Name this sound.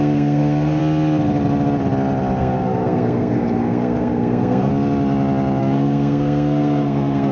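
snowmobile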